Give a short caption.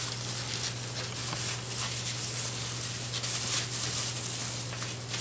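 Crinkly rustling with many small crackles as large wrapping leaves are handled, overlapped and smoothed flat on a counter by hands, one in a thin plastic glove, over a steady low hum.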